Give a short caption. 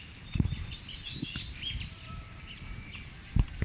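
Wild birds chirping in clusters of short, high, falling notes, with scattered sharp clicks and taps between them.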